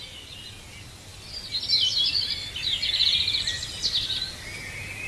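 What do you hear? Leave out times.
Birds chirping and singing over a faint steady background hiss.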